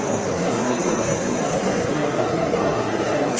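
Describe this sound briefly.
Steady, loud roar of machinery running in an exhibition hall.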